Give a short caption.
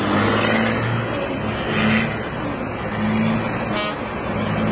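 Heavy diesel truck engine running under way, a steady low drone.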